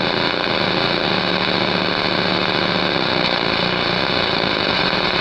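Steady hiss of TV static, with a few faint steady tones in it, cutting off suddenly near the end.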